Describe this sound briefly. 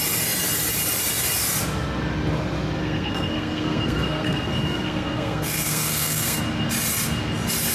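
Aerosol can of spray adhesive hissing as contact glue is sprayed onto a carpet panel.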